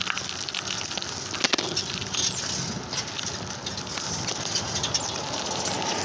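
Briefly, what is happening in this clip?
Bicycle rolling along pavement: steady tyre and road noise with a constant crackle of small clicks and rattles.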